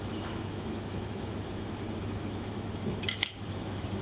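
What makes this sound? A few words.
kitchenware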